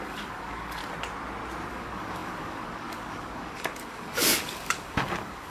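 Steady outdoor background hiss, broken by a few short scuffs and knocks about four and five seconds in.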